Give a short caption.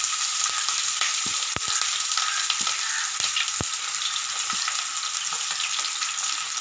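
Water-soaked thin potato slices frying in hot oil in a nonstick pan: a steady sizzling hiss with scattered sharp pops and crackles. The water on the slices makes the oil spit. More slices are dropped in by hand as it goes.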